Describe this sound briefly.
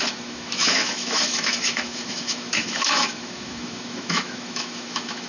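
Small clicks, taps and rustles of hands lifting an old processor out of a desktop motherboard's CPU socket and setting it aside.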